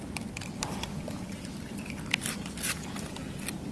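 Long-tailed macaques foraging on the ground: scattered small clicks and ticks over a low, steady rumble.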